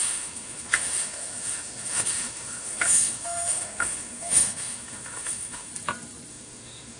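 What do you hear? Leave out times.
Chopped onion, celery, carrot and bacon sizzling softly in melted butter in an enamelled Dutch oven, with a wooden spoon stirring them. The sizzle swells as the vegetables are turned, and the spoon scrapes and knocks against the pot several times.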